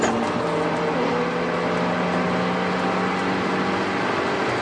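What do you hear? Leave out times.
Renault Mégane RS 225's turbocharged 2.0-litre four-cylinder engine, breathing through a Milltek downpipe and cat-back exhaust, running hard with its note climbing and holding.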